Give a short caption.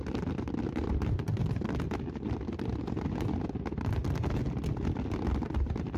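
Fireworks display.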